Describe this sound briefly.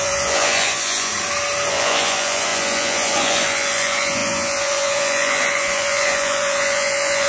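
Big Boi car dryer, an electric blower, running loud: a steady whine over a rush of air as it blows water off a washed car.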